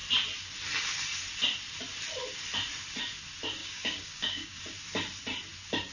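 Ginger, garlic and onion sizzling in hot oil in a wok, with a metal spatula stirring them and scraping and clicking against the pan in quick, irregular strokes.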